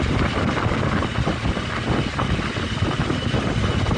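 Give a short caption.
A moving vehicle's engine runs steadily under road noise, heard from its side window.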